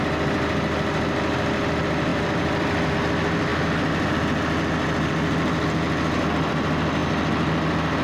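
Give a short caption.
Cummins KTA1150 six-cylinder turbocharged diesel engine, freshly overhauled, running loud and steady under load on its trial run as a generator set.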